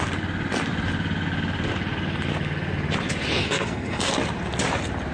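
Case W11B wheel loader's diesel engine idling steadily just after a cold start. Light clicks throughout and one sharp knock about four seconds in.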